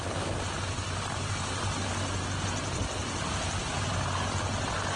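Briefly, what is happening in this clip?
USMC CH-53E Super Stallion heavy-lift helicopter, its three turboshaft engines and seven-bladed main rotor running loud and steady as it hovers low and descends to land.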